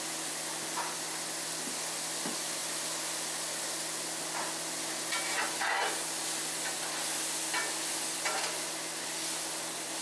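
Mushrooms sizzling in butter in a cast iron skillet. A utensil stirs them, scraping and clinking against the pan, loudest about five seconds in and a few times more near the end.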